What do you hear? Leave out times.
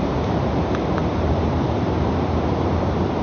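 Steady rush of water pouring over a low waterfall that runs across the width of the river.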